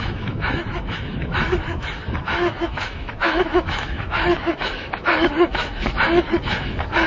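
A runner breathing hard at race pace: quick, rhythmic panting with short voiced gasps, in time with footsteps on stone paving.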